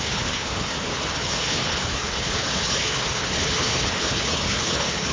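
Jet engines of a Finnair Airbus A350, its Rolls-Royce Trent XWB turbofans, at taxi power: a steady rushing noise with a faint high whine over it.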